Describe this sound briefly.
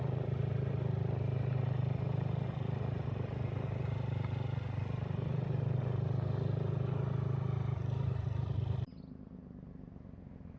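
Motorcycle engine running at a steady pace under way.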